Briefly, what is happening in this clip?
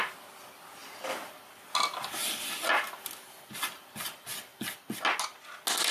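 Scattered light clicks and taps of small hard items being handled on a tabletop: a circuit board and small hand tools set down and moved about.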